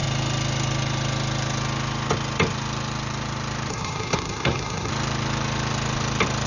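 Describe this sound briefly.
Scissors ground on a small electric bench grinder.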